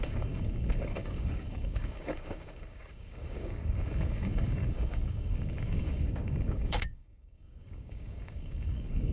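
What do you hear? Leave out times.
Mountain bike rolling fast down a dirt singletrack: tyre rumble and rattling of the bike over the rough ground, with wind on the microphone.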